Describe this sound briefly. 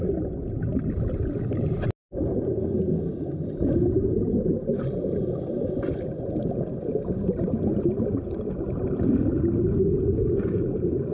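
Muffled underwater sound picked up through an action camera's waterproof housing: scuba divers' exhaled bubbles and moving water gurgling, with low sliding sweeps in pitch.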